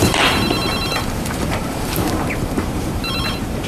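Telephone bell ringing faintly in two short trilling bursts, one just after the start and one near the end. Two sharp clicks come right at the start and are the loudest sounds.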